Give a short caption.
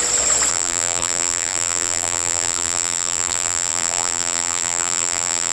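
Shallow river flowing and trickling past debris.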